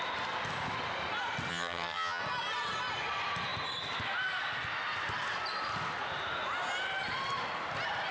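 Busy indoor volleyball hall: a steady wash of players' and spectators' voices from many courts, with athletic shoes squeaking on the hardwood floor and volleyballs being struck and bouncing.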